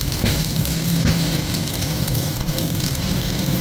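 Workshop machinery running with a steady low hum and a crackling hiss, broken by three sharp knocks.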